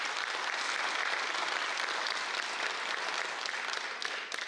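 Audience applauding, a dense steady clapping that starts suddenly and dies away near the end.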